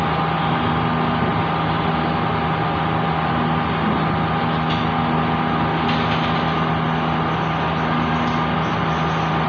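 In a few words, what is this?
machine hum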